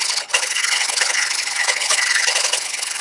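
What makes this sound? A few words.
belt grinder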